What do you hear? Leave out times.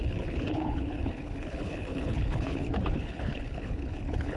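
Mountain bike ridden over a rough trail: a steady rush of wind on the microphone, with knocks and rattles from bumps in the ground.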